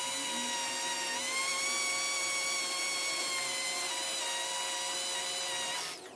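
Hand-held electric drill running steadily as its bit slowly bores into an oiled steel threaded rod under light pressure. Its pitch rises a little about a second in, and the drill stops near the end.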